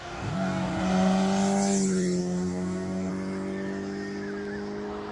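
Motorcycle engines running hard at high revs as the bikes pass at high speed. The engine note climbs sharply, is loudest with a rush of road noise around the pass, then drops slightly in pitch and holds steady. Faint rising and falling siren tones come in near the end.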